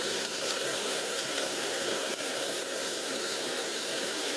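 Noodle-coated Maggi balls deep-frying in hot oil: a steady dense sizzle and crackle of the oil.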